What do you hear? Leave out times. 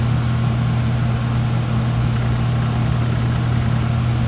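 A steady low hum that does not change, like a machine or engine running constantly, with a faint high whine above it; no bird calls can be made out.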